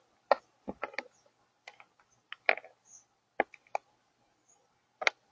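Crow pecking at seed and nuts on a feeding table: a string of irregular sharp beak taps and clicks, a dozen or so.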